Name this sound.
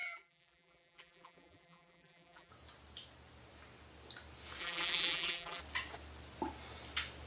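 kitten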